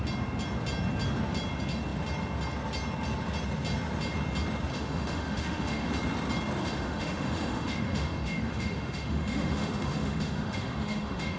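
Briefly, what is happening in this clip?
Freight cars rolling steadily past a grade crossing: a continuous low rumble and clatter of steel wheels on rail. Over it the crossing bell rings rapidly without a break.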